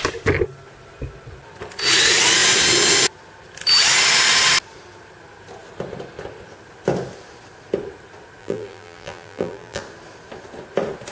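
Cordless drill run twice, about a second each, drilling stitch holes through thin plywood hull panels. Then a string of small sharp clicks as copper wire stitches are twisted tight by hand.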